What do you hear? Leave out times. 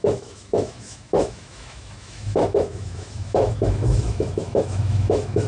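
Marker pen writing on a whiteboard: a quick run of short, separate strokes as an equation is written out.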